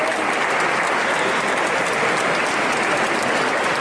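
Audience applauding steadily: dense, continuous clapping of many hands.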